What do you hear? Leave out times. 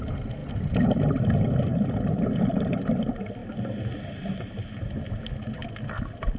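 Muffled underwater sound through a camera housing.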